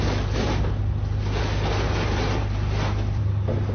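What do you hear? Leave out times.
A duvet in a plastic bag and bedding being handled: rustling with a few sharp knocks.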